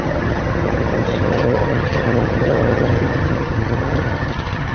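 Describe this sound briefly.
VIA Rail passenger train approaching from a distance: a steady rumble from its diesel locomotive, with a hum of several steady tones above it.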